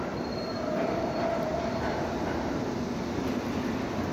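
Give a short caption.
An R68 subway train on the D line approaches and pulls into the station along the far track, with steady rumbling running noise and several thin wheel squeals.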